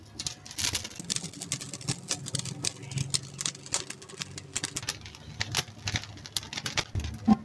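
Parchment paper crinkling and crackling in irregular clicks as the pie is lowered into the pot on it, with a short metal clink near the end.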